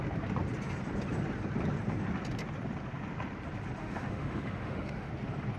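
Road noise inside a moving car's cabin: a steady low rumble of tyres rolling over a rough unpaved road, with occasional small ticks.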